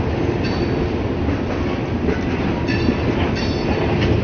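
Freight train of covered hopper cars rolling past: a steady low rumble of steel wheels on rail, with a few brief high-pitched squeaks.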